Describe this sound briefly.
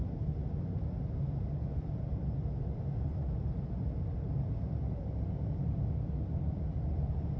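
Steady low rumble of road and engine noise heard inside a car's cabin while driving on a highway.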